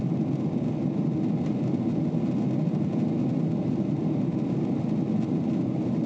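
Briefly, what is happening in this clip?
Steady cabin noise of a Boeing 777-300ER climbing out, heard from a window seat beside the wing: GE90 engines and airflow together as a dense low rumble that holds level throughout.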